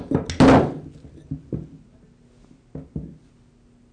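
Rubber mallet striking the threaded end of a Porter Cable 690 router's armature shaft, two sharp knocks in the first second, driving the armature out of the lower armature bearing in the motor housing. A few lighter knocks follow as the armature comes free and the parts are set down on the wooden bench.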